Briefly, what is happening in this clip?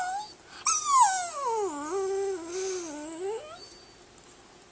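Great Dane puppy 'talking': a short yowl that drops in pitch.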